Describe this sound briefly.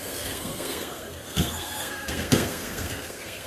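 Traxxas Slash RC short-course trucks racing, with a faint gliding motor whine and tyre squeal.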